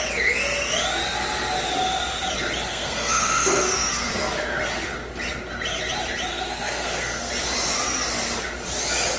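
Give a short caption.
The electric motors of two 1/10-scale RC drift cars, an MST RMX and a Sakura D4, whining. The pitch keeps rising and falling as the throttle is worked through the drifts.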